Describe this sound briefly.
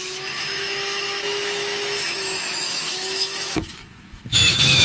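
Plywood being handled and marked out, with scattered taps and clicks.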